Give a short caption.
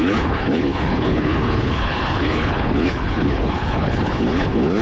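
KTM 300 XC-W two-stroke dirt bike running under way on a downhill ride, its engine pitch rising and falling repeatedly with the throttle.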